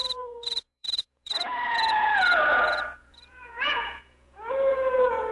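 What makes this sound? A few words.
crickets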